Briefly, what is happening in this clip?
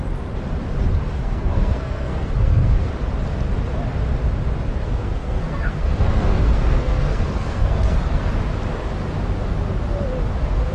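Wind buffeting the microphone of a moving bicycle, a steady low rumble that swells a few times, with a few faint short chirps here and there.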